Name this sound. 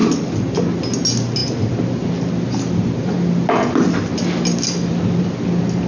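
utensil handling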